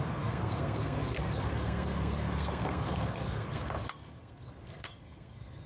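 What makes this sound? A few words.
insect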